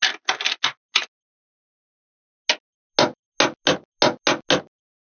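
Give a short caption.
Magnetic balls clicking as they snap onto one another, one at a time: about a dozen sharp, irregularly spaced clicks.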